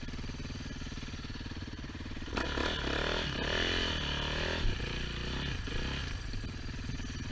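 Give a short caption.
Enduro dirt bike engines.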